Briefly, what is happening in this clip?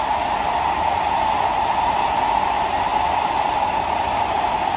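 Steady interior running noise of a Kawasaki–CSR Qingdao Sifang C151B metro train in motion: an even rumble of wheels on rail with a strong hiss-like band, holding level with no changes.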